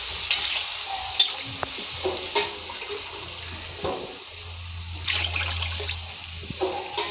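A slotted steel spoon stirring rice through water in a hot metal pan, clinking and scraping against the pan several times, over a steady faint sizzle. There is a longer scrape about five seconds in.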